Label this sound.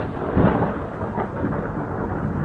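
thunder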